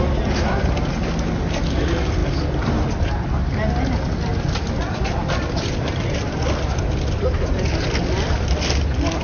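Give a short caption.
Outdoor street ambience: indistinct voices of passers-by over a steady low rumble.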